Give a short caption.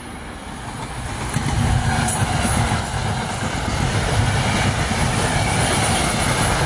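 SEPTA Silverliner IV electric multiple-unit commuter trains passing, wheels clattering over the rails.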